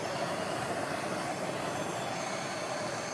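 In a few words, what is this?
blowtorch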